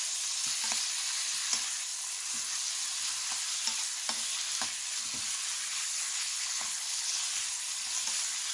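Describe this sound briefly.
A knife cutting leek stalks on a stainless steel counter, a few sharp knocks of the blade.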